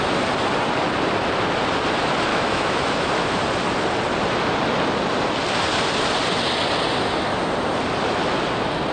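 Small waves breaking and washing up a sandy beach: a steady surf hiss, with one wave breaking more brightly about five and a half seconds in.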